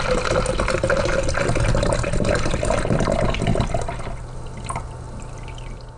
Sound effects > Natural elements and explosions
WATRPour Water Pouring, Into Cup Nicholas Judy TDC
Water pouring into plastic cup.
cup, Phone-recording, plastic, pour, water